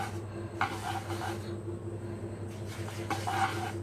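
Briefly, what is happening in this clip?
A hand rubbing and sweeping across a wooden chopping board in several separate strokes, ending with a light knock, over a steady low hum.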